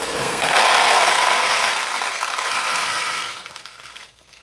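Hundreds of steel pachinko balls poured from a plastic tub into the top ball tray of a vintage Nishijin Model B pachinko machine: a dense metallic clatter that swells about half a second in and dies away after about three and a half seconds.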